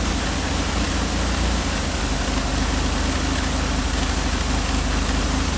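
Maserati 222 4v's twin-turbo V6 idling steadily through its restored exhaust system, with an even low pulsing.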